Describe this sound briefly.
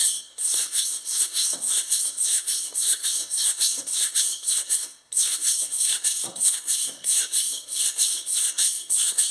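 A dull kitchen knife, freshly wetted, being sharpened by rubbing it back and forth on a flat block: a rapid, rough, high scraping, broken by brief pauses.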